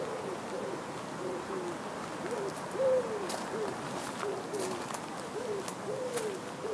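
Pigeons cooing: a steady run of low, soft coos, each rising and falling in pitch, about two a second, one louder coo near the middle.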